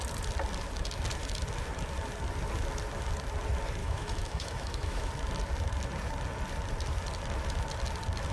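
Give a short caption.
Bicycle rolling along a concrete path: a steady low rumble of tyres and wind, with scattered light clicks and rattles from the bike.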